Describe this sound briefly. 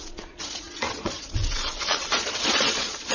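Plastic clothing packaging crinkling and rustling unevenly as it is handled and opened.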